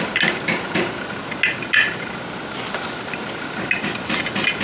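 Light metallic clicks and clinks from a small hand tool working against the parts of a Walbro WF-7 carburetor: a few separate sharp ticks spread out, the loudest about two seconds in.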